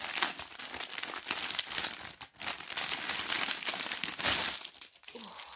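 Clear plastic bag holding small packets of diamond-painting drills crinkling and rustling in irregular crackles as it is handled.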